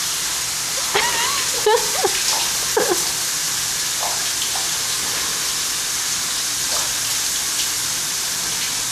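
Overhead spa shower spraying steadily onto a person. A man makes a few short vocal exclamations with sliding pitch between about one and three seconds in.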